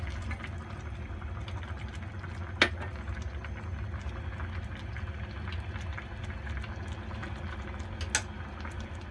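Broth simmering and bubbling in a pot as cornstarch slurry is stirred in to thicken the sauce, over a steady low hum. Two sharp clicks stand out, about two and a half seconds in and near the end.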